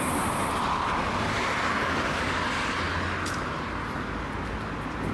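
Road traffic: a passing vehicle's tyre and engine noise swelling about a second in and then fading, over a steady low rumble.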